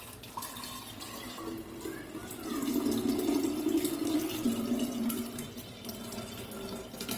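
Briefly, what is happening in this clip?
Thick date-and-almond milkshake poured from a blender jar into a glass pitcher, a steady splashing stream of liquid filling the jug.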